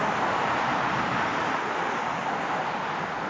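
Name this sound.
train horn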